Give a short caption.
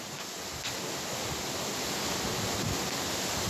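Surf breaking and washing on a rocky shore, with wind buffeting the microphone.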